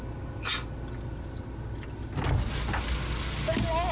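A car door latch clicks open sharply about two and a half seconds in, followed by rustling and a second knock as a person climbs into the passenger seat holding a rolled yoga mat. A low steady hum from the car runs underneath.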